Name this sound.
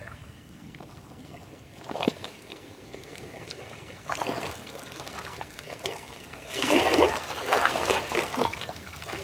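waves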